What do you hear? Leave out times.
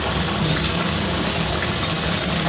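Khaja pastries deep-frying in hot oil in a kadhai over a medium flame: a steady, soft sizzle.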